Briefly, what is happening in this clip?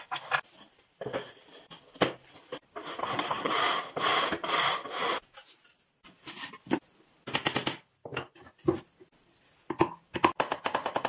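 Hand woodworking: repeated strokes of a hand plane shaving wood.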